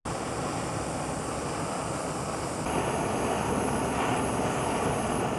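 Small backpacking canister stove burning at full flame under a pot, a steady roaring hiss of the gas burner. It starts abruptly, grows a little louder about halfway through, and cuts off near the end.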